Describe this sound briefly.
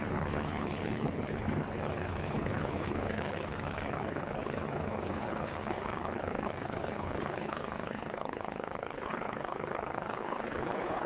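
AgustaWestland AW119 Koala single-engine helicopter approaching to land.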